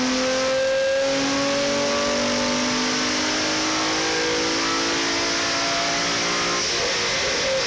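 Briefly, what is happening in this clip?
Infiniti G35's 3.5-litre V6 being revved during tuning.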